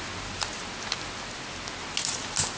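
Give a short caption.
A square sheet of origami paper being folded and creased by hand, crinkling and rustling.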